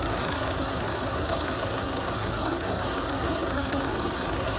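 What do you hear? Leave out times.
A vehicle engine idling steadily, with two single faint clicks.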